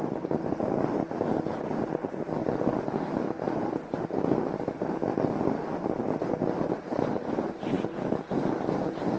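Fat bike's wide tyres rolling and crunching steadily over snow on a frozen lake, a continuous grainy crunch that starts just before and runs without a break.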